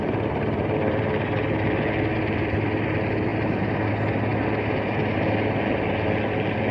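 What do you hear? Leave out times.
Helicopter hovering, a steady drone with a constant low hum that does not change in level.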